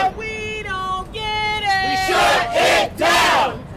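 Protest crowd chanting slogans in call-and-response. One voice calls out a drawn-out line, then the crowd shouts back twice, loudly, near the end.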